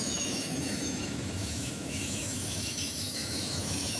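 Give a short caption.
Intermodal freight train cars rolling past: a steady, loud rumble of wheels on rail, with high-pitched wheel squeal running over it.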